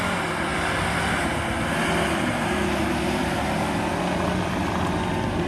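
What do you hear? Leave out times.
Case TV450 compact track loader's diesel engine running at working speed while it grades dirt. Its whine dips briefly in pitch again and again as the machine works.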